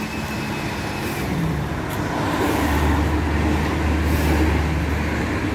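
Street traffic: a motor vehicle's engine rumbling low and steady, swelling about halfway through and easing off near the end, over general road noise.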